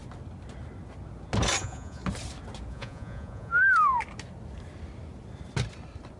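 Parkour landing on a wooden playground deck: a hard thud about one and a half seconds in, the loudest sound, followed by a few lighter footfalls and knocks on the wooden boards. About four seconds in, a short whistle-like tone falls in pitch.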